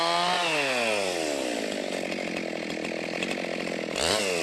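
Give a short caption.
Gas chainsaw at full throttle, cutting through a dead maple log, its pitch sagging now and then under load.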